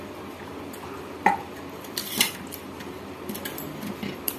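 Stainless steel plate clinking and knocking as it is handled and wiped clean by hand, with a few sharp metallic knocks; the loudest, about one and a half seconds in, rings briefly.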